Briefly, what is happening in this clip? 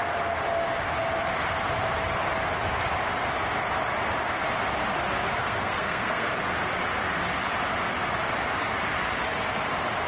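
Steady rush of road traffic noise.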